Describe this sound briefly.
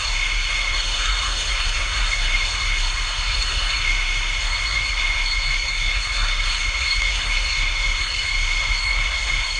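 Pratt & Whitney J57 turbojet of a North American F-100 Super Sabre running steadily: a loud, steady high-pitched whine over a deep rumble.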